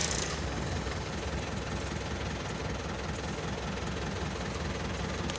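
Vehicle engine running steadily, a low rumble heard from inside the cab, with a brief hiss at the very start.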